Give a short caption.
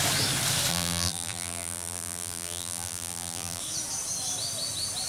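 Small birds chirping in rural outdoor ambience.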